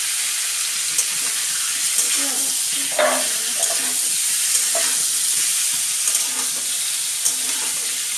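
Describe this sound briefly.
Chicken pieces sizzling steadily as they fry in oil in a metal wok, with a metal spatula stirring and scraping against the pan in scattered clicks.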